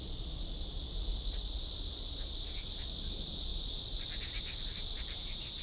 Near the airport runway, Cicada and bird sound, The plane flew through